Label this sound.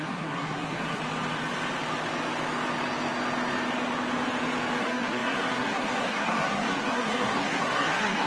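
fire truck engine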